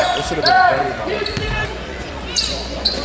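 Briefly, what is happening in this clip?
Live gym sound of a basketball game: a ball being dribbled on the hardwood, shoes squeaking on the court, and voices of players and spectators.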